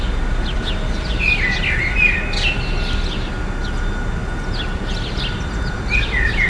playground, Maybachufer, Berlin, Deutschland - playground ambience
no kids, no parents...
(Sony PCM D50 Primo EM172)
25 March 2020, 16:05